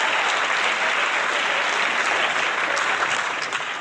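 Crowd applauding, dense and steady, fading out near the end.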